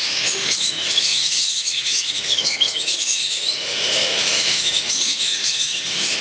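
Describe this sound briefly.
Dense chorus of many caged show birds chirping and chattering at once, a constant mass of high, overlapping chirps and short whistles.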